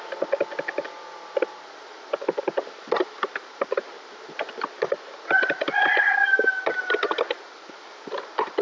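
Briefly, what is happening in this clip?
Computer keyboard typing: irregular key clicks with a few harder strokes.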